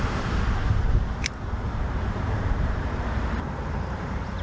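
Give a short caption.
Road traffic passing on the road beside the bridge.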